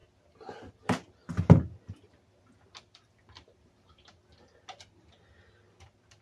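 A container of milk being set down on a plywood floor: a brief rustle, then two knocks about a second in, followed by scattered light clicks and taps.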